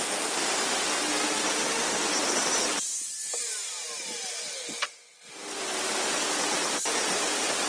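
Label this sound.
angle grinder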